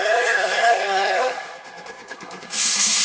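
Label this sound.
steam locomotive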